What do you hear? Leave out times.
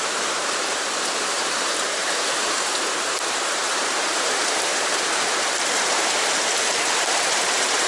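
Fast river current rushing over rocks in white water, a steady hiss that grows gradually louder.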